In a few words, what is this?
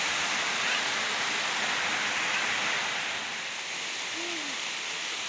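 water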